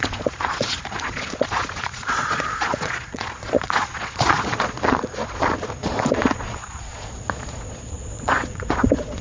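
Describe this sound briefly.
Footsteps of people hiking a rough trail: irregular crunching and scuffing steps.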